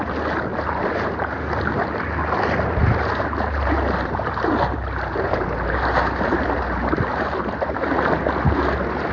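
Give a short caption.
Shallow seawater sloshing and lapping at the water's edge.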